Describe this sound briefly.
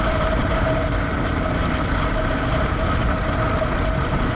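Suzuki Gixxer's single-cylinder four-stroke engine running steadily while the motorcycle cruises at about 40–50 km/h.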